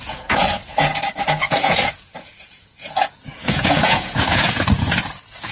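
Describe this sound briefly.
Rummaging through rubbish by hand: a plastic bag crinkling and small hard objects knocking and clinking together in irregular bursts, with short pauses between.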